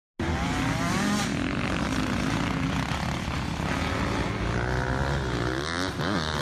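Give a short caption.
Several motocross dirt bikes riding the track together.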